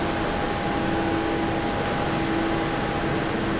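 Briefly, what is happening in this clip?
Jet airliner engines heard from a distance: a steady broad roar.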